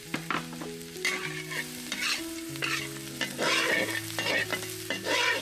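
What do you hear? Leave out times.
Minced garlic and spring onion sizzling in hot oil in a steel wok, while a metal wok spatula stirs and scrapes against the pan several times.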